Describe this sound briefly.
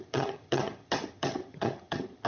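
Wooden spoon tapping the skin of a halved pomegranate set cut-side down on the grid of a plastic seed-removing bowl, knocking the arils out through the grid. A few scattered knocks come first.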